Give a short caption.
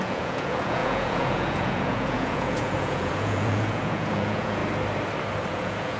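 City street traffic: cars driving past close by.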